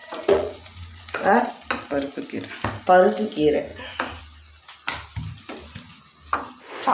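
A steel spatula stirs and scrapes greens frying in a stainless steel pan, with sizzling and repeated clicks of metal on metal.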